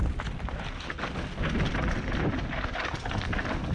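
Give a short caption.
Mountain bike ridden fast down a rocky dirt trail, heard from a helmet camera: wind buffeting the microphone and the tyres and frame rattling with frequent knocks over stones and roots.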